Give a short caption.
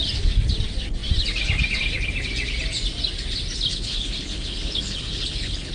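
Many small birds chirping in a tree, a continuous chatter of short, high overlapping calls.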